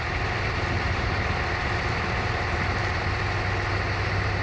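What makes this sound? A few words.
train engine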